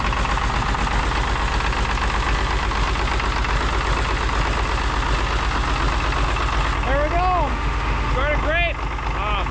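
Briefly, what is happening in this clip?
Farmall 560's diesel engine started cold after its glow plugs have been run.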